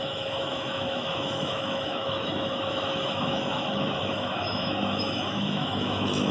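Diesel engine of a three-axle double-decker coach running as the coach drives slowly in and turns, growing louder near the end as it comes closer.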